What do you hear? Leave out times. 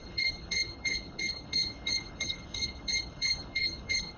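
DEKO LL12-GTD 3D laser level's out-of-level alarm.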